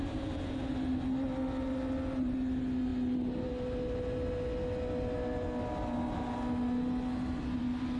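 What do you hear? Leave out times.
Sport motorcycle engine running hard on a race track, with wind rushing over the bike-mounted microphone. The engine note falls slowly as the bike slows for a corner.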